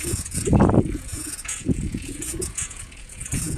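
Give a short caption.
Handheld phone microphone moving outdoors, picking up irregular low rumbling from wind and handling, with a few light rattling clicks and a faint steady high hiss.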